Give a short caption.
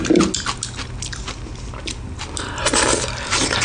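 Close-miked mouth sounds of someone drinking leftover pickling sauce.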